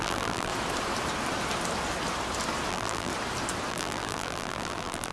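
Steady rainfall hiss with scattered sharp drop ticks, slowly getting quieter.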